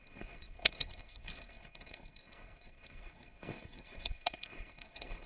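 Footsteps crunching in packed snow at a walking pace, uneven and irregular, with a couple of sharper clicks.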